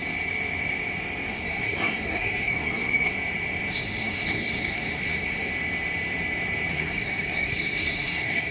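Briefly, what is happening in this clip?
Electric scissor lift's drive motor running with a steady drone and a constant high whine.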